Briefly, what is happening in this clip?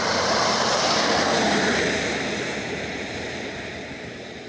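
A vehicle passing by on the road.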